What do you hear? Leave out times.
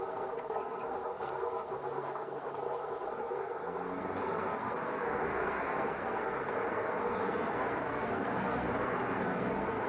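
The camera's own operating noise, a steady whine of several tones.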